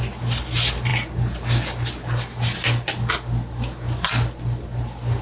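Planner stickers and paper being handled: scattered rustles and sharp little clicks, the sharpest about three and a half seconds in, over a low hum that pulses steadily.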